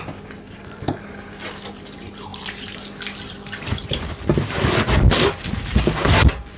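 Water from a train-toilet washbasin tap running and splashing over hands being washed, loudest in the second half and stopping shortly before the end.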